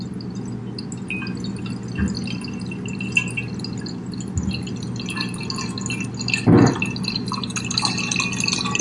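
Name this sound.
pouring water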